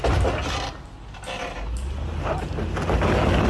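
Toyota Land Cruiser V8 rumbling low as it crawls over rocks, with a couple of sharp knocks under half a second in. The engine grows louder toward the end as it climbs.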